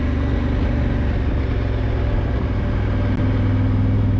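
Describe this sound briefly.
Adventure motorcycle's engine running at moderate speed on a dirt track, its pitch rising and falling gently with the throttle, over a continuous rush of wind and tyre noise.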